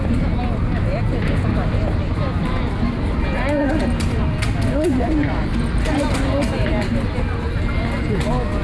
Bihu Park, Taipei City - Chat between elderly
Sitting in the park, Chat between elderly
Binaural recordings
Neihu District, Taipei City, Taiwan, 15 March 2014, 16:39